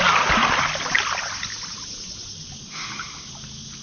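Water splashing and sloshing that dies away over about two seconds, leaving quiet river background.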